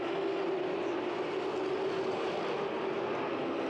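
A pack of short-track race trucks' engines running at speed around an asphalt oval, a loud, steady drone.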